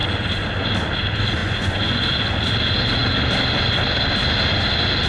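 Adventure motorcycle engine running at a steady cruising speed, with tyre and wind noise on a dirt track, getting a little louder about two seconds in.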